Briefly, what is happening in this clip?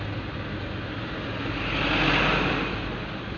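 A loaded truck's diesel engine running and its road noise, heard from inside the cab while it moves slowly in traffic.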